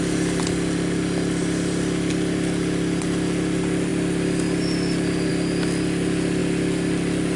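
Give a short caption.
A small engine running steadily, a constant low hum, with a few faint clicks.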